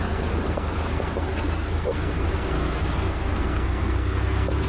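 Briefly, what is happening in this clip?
Ford Bronco's tyres rolling through a shallow, rocky creek, water swishing and splashing steadily around the wheels over the low rumble of the engine, with a few faint clicks.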